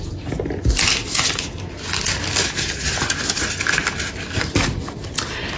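Polymer banknotes and a clear plastic binder pocket rustling and crinkling as bills are handled and slid into the pocket, with scattered light clicks and a soft thump about a second in.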